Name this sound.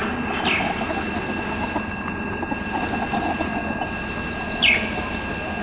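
chicken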